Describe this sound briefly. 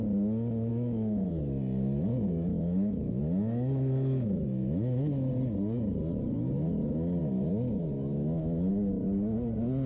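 Dirt bike engine revving up and down over and over as it is ridden along a trail.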